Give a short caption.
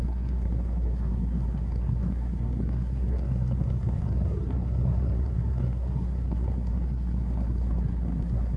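Side-by-side UTV's engine and drivetrain running steadily at cruising speed, with tyre noise on pavement: an even low rumble, heard from inside the cab.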